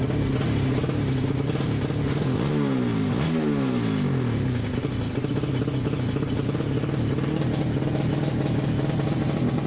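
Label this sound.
motorcycle engine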